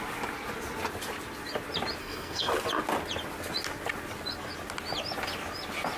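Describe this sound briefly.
Newly hatched chicks peeping.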